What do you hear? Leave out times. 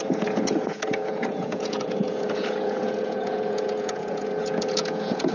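Hand ratchet clicking in short runs as bolts are driven into the top of a Volvo Penta marine engine, with light metallic clinks of tool and bolts, over a faint steady hum.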